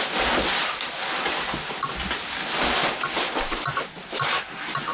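Fabric rustling of a padded winter jacket being handled and worn, followed in the second half by a run of small sharp clicks.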